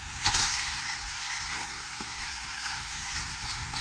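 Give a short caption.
Steady rushing outdoor hiss.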